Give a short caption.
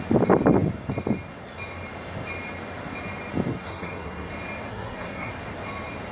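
Diesel locomotive FCCA 702 approaching slowly with a train of tank cars.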